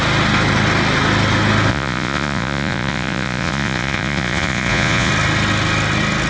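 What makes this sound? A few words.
riding mower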